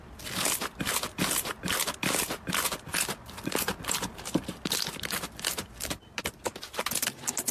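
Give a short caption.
Slime being squeezed and pressed by hand, giving fast, irregular sticky clicks and crackles as it squishes and its air pockets pop.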